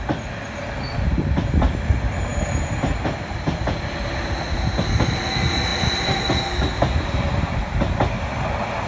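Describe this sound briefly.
Stansted Express electric train passing over a level crossing: a steady rumble with many rapid clacks of the wheels over the rail joints.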